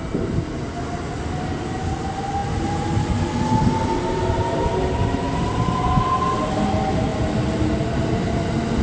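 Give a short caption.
JR 681 series electric train accelerating away: the traction motors give a steady whine that rises in pitch, over the rumble of its wheels and a few short clacks, and the sound grows slowly louder.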